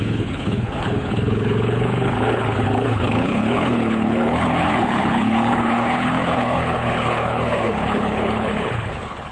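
Quad bike (ATV) engine revving hard through deep mud, its pitch rising and falling with the throttle. About eight and a half seconds in it drops away and becomes quieter.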